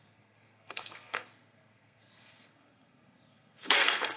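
A carrom striker is flicked across a wooden carrom board and gives two sharp clacks about a second in as it strikes the carrom men. Near the end comes a loud, short burst of noise.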